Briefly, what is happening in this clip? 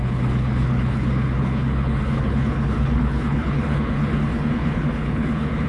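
Car engine and road noise heard from inside the cabin while driving: a steady low hum.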